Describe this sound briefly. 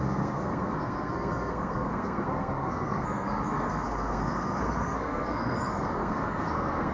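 A steady low rumble and hiss, which the recorder presents as a disorientating low-frequency noise, with many small high chirps and trills over it.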